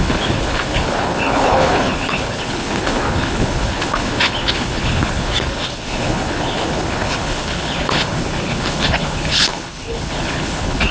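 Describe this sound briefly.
Tennis balls struck back and forth with rackets in a rally.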